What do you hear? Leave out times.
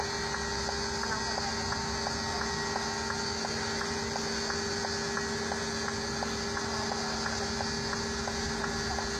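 Diesel truck engine running steadily, heard from inside the cab, blended with a constant low hum and a faint regular ticking.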